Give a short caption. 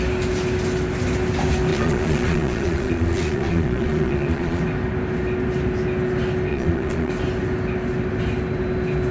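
Volvo hybrid bus drivetrain heard from inside the passenger cabin: a steady low rumble with a constant hum held at one pitch, neither rising nor falling.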